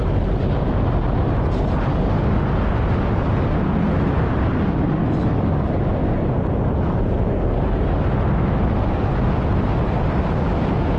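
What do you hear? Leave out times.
Wind rushing over the action camera's microphone on a moving motor scooter.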